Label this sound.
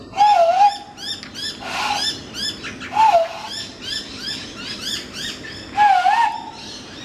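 hand bird call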